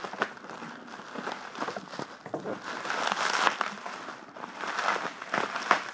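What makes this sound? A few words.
bubble wrap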